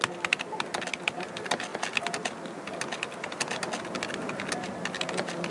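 Typing on a computer keyboard: rapid, irregular key clicks, several a second.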